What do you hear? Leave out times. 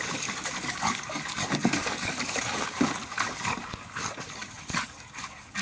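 Water splashing and sloshing in a plastic kiddie pool as dogs play-wrestle in it, with a few short vocal sounds from the dogs.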